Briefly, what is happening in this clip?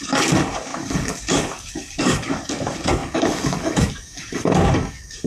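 A long pole jabbed again and again into a volcanic sand cliff face to loosen the sand, giving irregular knocks.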